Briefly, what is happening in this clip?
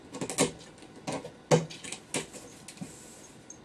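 A cat scrabbling and pouncing in a cardboard box: a quick flurry of scratches, scrapes and thumps on the cardboard.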